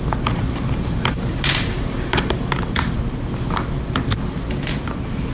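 Irregular small clicks and ticks of a screwdriver turning out the skid-plate screws on a plastic RC truck chassis, the loudest about one and a half seconds in.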